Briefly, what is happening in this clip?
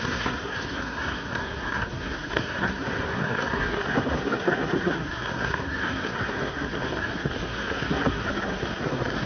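Electric unicycle rolling along a gravel trail: steady tyre noise on the gravel with wind buffeting the microphone.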